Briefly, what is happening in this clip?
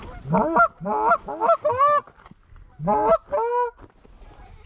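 Canada geese honking as an incoming flock approaches.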